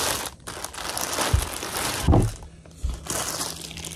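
Thin plastic bag crinkling and rustling as it is pulled off a 12-inch subwoofer. A few dull thumps come through it, the loudest about two and a half seconds in, as the heavy woofer is handled and set down on a carpeted table.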